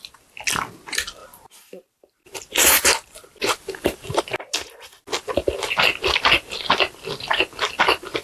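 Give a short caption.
Close-miked crunchy chewing and biting of food.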